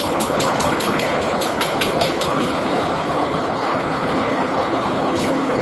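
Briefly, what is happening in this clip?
Diesel engine of a BOMAG tandem asphalt roller running steadily as it rolls over fresh asphalt.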